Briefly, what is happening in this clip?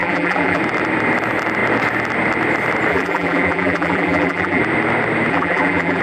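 Steady running noise inside the Setsugekka, an ET122-based diesel railcar, passing through a tunnel. The wheels run on the rail and the diesel engine drones, with a steady high ring over the rumble.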